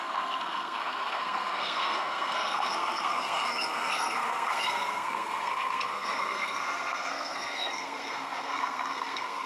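Bachmann OO gauge Class 08 shunter's DCC sound decoder playing a Class 08 diesel engine sound through the model's small speaker, running steadily as the loco moves a train of wagons, with light clicking from the model's wheels on the track.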